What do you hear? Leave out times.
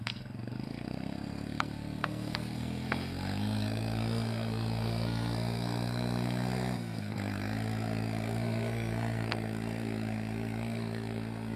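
ATV (quad) engine pulling a rider on a board through mud and water.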